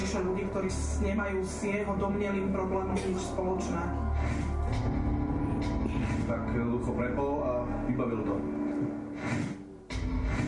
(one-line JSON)
{"title": "devinska nova ves, u. pavla horova", "date": "2011-10-02 11:52:00", "description": "screening of the staged documentarz film about", "latitude": "48.20", "longitude": "16.98", "altitude": "166", "timezone": "Europe/Vienna"}